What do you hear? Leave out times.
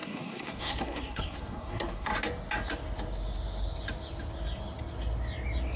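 Small hand tool and suspension height sensor being worked loose from their mounting under a Range Rover L322.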